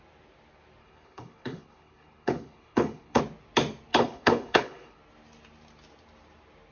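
Hammer driving a nail into the back panel of a flat-pack headboard shelf: two light taps to start the nail, then seven hard strikes at about three a second.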